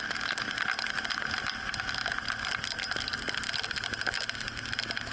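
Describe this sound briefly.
Outboard motor of a river canoe running steadily at cruising speed, with a dense crackle of rain and spray striking the boat.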